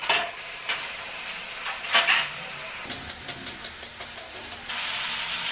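Chopped onions and tomatoes sizzling in hot oil in a metal kadhai while being stirred with a metal spatula: a few knocks, then a quick run of scrapes about six a second midway, after which the sizzle turns louder and steadier.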